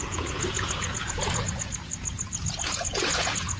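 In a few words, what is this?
ocean waves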